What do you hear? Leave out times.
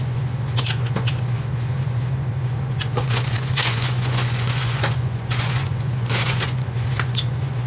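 Hands crumbling, squeezing and pressing damp soap shavings mixed with oatmeal on a tabletop into a bar: scattered soft scratchy rustles and small clicks, over a steady low hum.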